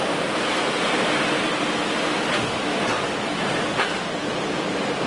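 A ChS7 electric locomotive and its passenger coaches passing close by: a steady rumble of wheels on rails, with three short sharp clicks about two and a half, three and four seconds in.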